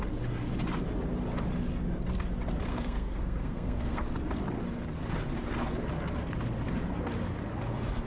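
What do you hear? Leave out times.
Mountain bike rolling fast down a rough trail: steady wind noise on the action camera's microphone and tyre rumble, with frequent short knocks and rattles from the bike over rocks and roots.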